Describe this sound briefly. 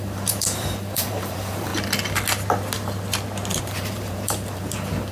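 Plastic Lego bricks clicking and tapping as pieces are handled and pressed together: scattered, irregular sharp clicks.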